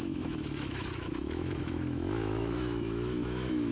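Kawasaki KLX dirt bike's single-cylinder four-stroke engine revving up and down under throttle while riding, heard from on the bike. There is a rattle about a second in, and the pitch drops briefly near the end as the throttle eases off, then climbs again.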